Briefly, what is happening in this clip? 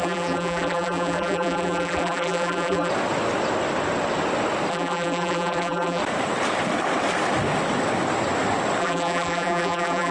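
Steady rush of stream water.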